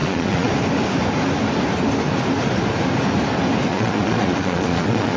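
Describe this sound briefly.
Freight wagon rolling along the track, heard from on board: a loud, steady rumble and rattle of wheels on rails and the shaking wagon body, with a steady low drone underneath.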